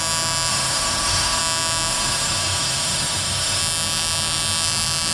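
AC TIG welding arc on aluminum buzzing steadily as the bead is run and filler rod is added.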